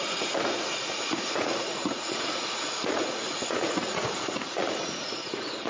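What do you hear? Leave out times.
Shogun 'Quiet As a Mouse' ground fountain firework spraying sparks with a steady hiss and fine crackling. The spray fades.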